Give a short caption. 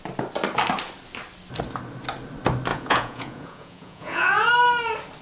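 A Norwegian Forest cat's paws and claws scuffing and clicking irregularly on a slippery wooden floor during its zoomies.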